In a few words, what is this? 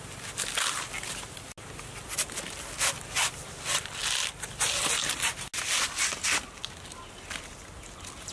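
banana stalk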